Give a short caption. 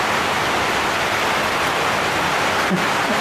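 Steady hiss of heavy rain.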